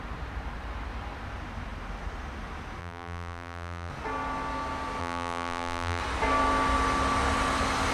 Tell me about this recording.
The bells of Lancaster Town Hall. Recorded using the built-in microphones of a Tascam DR-40 in coincident pair with windshield.